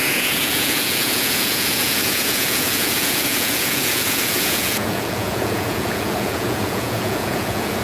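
Running water of a shallow stream, a steady hiss; about four and a half seconds in it cuts abruptly to a duller, quieter water sound.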